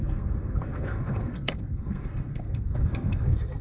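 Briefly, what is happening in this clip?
Wind buffeting the microphone and water lapping at the hull of a drifting boat.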